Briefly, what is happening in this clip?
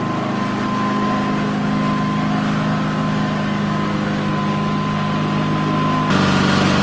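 Riding lawn tractor engine running steadily as it tows a loaded hand truck.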